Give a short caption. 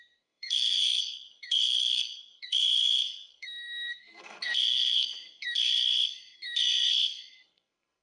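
Fire alarm horns sounding an agent (suppression-discharge) alarm, set off from a halon release pull station. Short, high-pitched blasts come in groups of three with a pause between groups, the temporal-three evacuation pattern.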